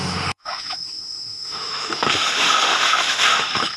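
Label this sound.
pouring water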